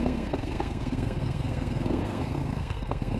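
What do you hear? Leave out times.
2013 Husqvarna TE310R's single-cylinder four-stroke engine, ridden off-road, revving up and down constantly with the throttle.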